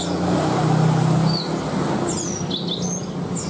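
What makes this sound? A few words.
songbirds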